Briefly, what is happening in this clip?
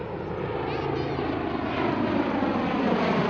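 Bell Boeing MV-22 Osprey tiltrotor flying in helicopter mode, its twin turboshaft engines and proprotors growing steadily louder as it comes in low overhead. The pitch sweeps downward as it passes.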